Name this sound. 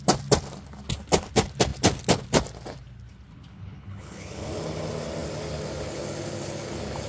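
ballast regulator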